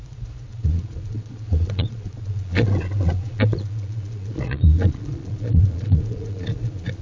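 Irregular taps, scratches and rustles of barn owls shifting on the pellet-strewn floor of a wooden nest box, with a few sharper knocks about four and a half and five and a half seconds in. A low steady hum runs underneath.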